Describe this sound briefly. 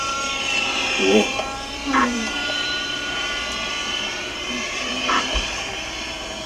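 Model helicopter in flight, its O.S. 61 glow engine and rotor making a steady whine whose pitch drifts slightly as it manoeuvres, with a few short sounds over it.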